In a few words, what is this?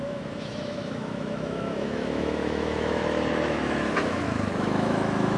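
vehicle engine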